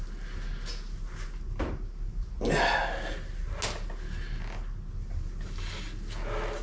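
Hands working on a bare V8 engine block while lining up its pistons: quiet handling noises, a heavy breath about two and a half seconds in and a single sharp click a second later.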